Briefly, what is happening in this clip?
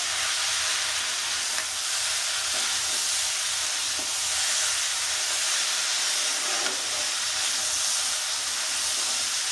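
Chopped vegetables sizzling in oil in a nonstick pot, a steady frying hiss, while a spatula stirs them with light scrapes now and then. The spiced vegetables are being sautéed (kasha) for khichuri.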